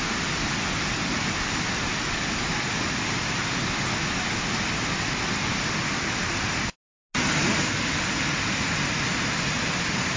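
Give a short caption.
Elephant Falls, a tiered cascade over dark rock, rushing loudly and steadily.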